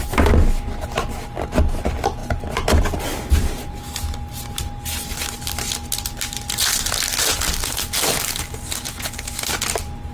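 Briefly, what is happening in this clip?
A trading-card box and its packaging being torn open and rustled by hand, with scattered sharp knocks as the box and cards are handled.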